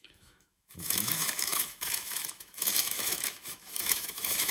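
Crumpled newspaper packing rustling and crinkling as a hand rummages through it in a cardboard box, starting about a second in.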